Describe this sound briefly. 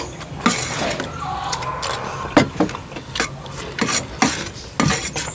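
Utensil clinking and scraping against a dish of fried rice during eating.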